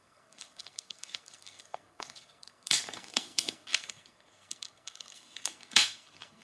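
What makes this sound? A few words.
plastic packaging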